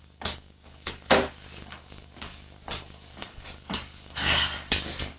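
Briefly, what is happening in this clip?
Kitchen refrigerator and cupboard doors opening and shutting.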